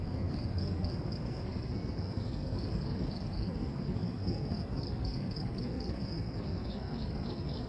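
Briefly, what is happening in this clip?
Insects chirping.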